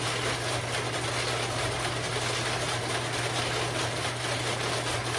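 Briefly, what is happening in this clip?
A bank of carousel slide projectors with their cooling fans running, a steady hum with an even whirring hiss and no slide-change clicks.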